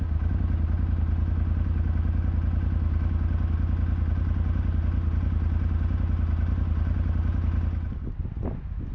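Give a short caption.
Can-Am Maverick side-by-side's engine running at a steady, even drone while driving a rough dirt trail.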